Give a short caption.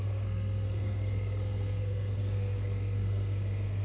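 Zanussi IZ161W front-loading washing machine in a 1600 rpm spin, the drum motor's whine slowly falling in pitch as the spin winds down over a steady low hum.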